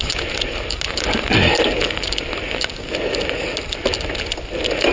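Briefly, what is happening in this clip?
Mountain bike rattling along a dry dirt single-track: irregular clicks and knocks from the bike over the tyre noise.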